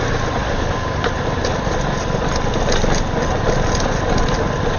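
Vespa Primavera scooter running at low speed along a dirt forest track, its engine buried under a low rumble of wind and road noise on the onboard microphone. A few light clicks stand out here and there.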